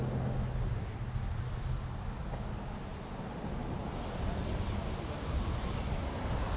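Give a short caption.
Wind rushing over an action camera's microphone.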